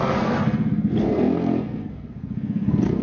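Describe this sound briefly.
Vespa GTS 300 scooter's single-cylinder four-stroke engine breathing through a replica Akrapovic slip-on muffler, ridden up and past close by. The throttle is opened and closed several times, so the exhaust note rises and falls in repeated bursts.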